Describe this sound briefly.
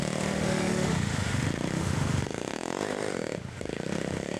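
Sport ATV engine revving hard through a mud pit, rising and falling with the throttle, with mud and dirt spattering.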